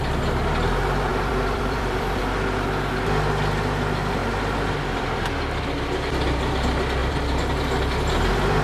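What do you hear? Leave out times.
Forklift engine running while the forklift drives.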